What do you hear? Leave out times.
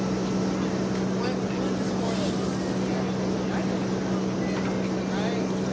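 A loud, steady mechanical hum with a constant low drone that never changes, with talking voices underneath it.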